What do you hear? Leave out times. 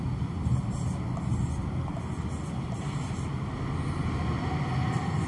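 Marker pen stroking on a whiteboard as numbers are written, faint short scratches over a steady low background rumble.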